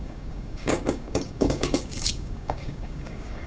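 Euro coins clicking faintly against each other as a few are picked up by hand from the cloth and the coin stacks. There are a handful of light clicks between about a half and two seconds in.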